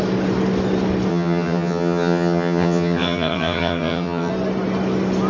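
Steady low mechanical hum over a constant outdoor background noise, with a short burst of voice about two and a half seconds in.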